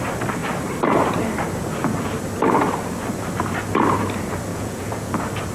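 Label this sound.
tennis ball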